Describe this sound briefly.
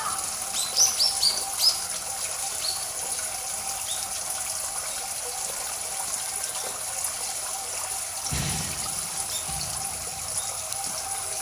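Steady trickle of water running through a shallow pond channel.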